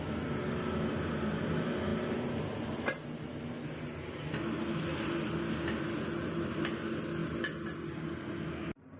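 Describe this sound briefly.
Steady hum of a kitchen fan running.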